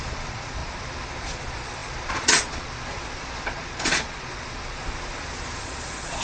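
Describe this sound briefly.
A few scattered knocks and clinks of gear being handled and moved about.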